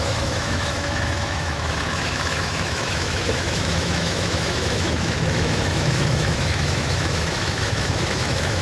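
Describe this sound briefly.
Flexible-shaft rotary buffer running steadily, its spinning wheel grinding against tire rubber to roughen a patch for repair: a continuous motor hum under a rough scraping hiss.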